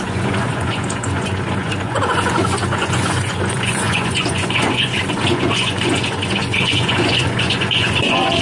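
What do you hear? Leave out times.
Water gushing and filling into a stainless-steel cooking pot on a gas stove, a steady hiss with a low hum under it and a few louder stretches.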